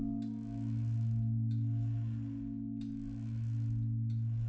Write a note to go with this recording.
aufnahme im glockenturm miitags, glockenläuten der dicken märch (glockennmame), beginn mit kettenantrieb der glocke, - soundmap nrw, project: social ambiences/ listen to the people - in & outdoor nearfield recordings